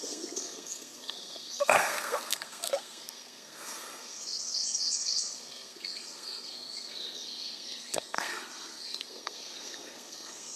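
Shallow pond water sloshing and splashing as a largemouth bass is released by hand, with one loud splash about one and a half seconds in and a few smaller drips and clicks. High chirping runs in the background. The sound cuts out for the last second.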